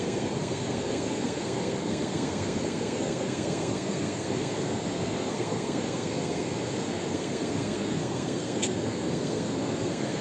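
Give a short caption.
Steady rush of a fast-flowing river running over rocks.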